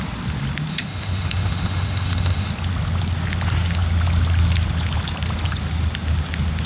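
A fishing reel winding in a topwater lure: scattered light ticks and drips of water, over a faint steady low hum.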